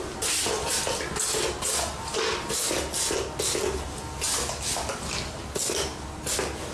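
Trigger spray bottle of heat-protectant spray spritzing onto hair, a series of short hissing sprays about every half second.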